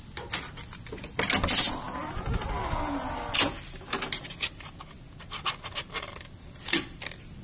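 Hotel room door lock clicking open and the door being pushed open about one and a half seconds in, then the door latching shut about three and a half seconds in. A lighter click near the end as a key card goes into the wall power slot.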